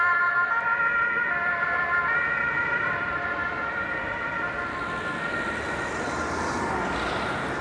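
German two-tone fire service siren (Martinshorn) alternating between a low and a high pitch, growing fainter over several seconds as the vehicle drives away. Passing road traffic rises near the end.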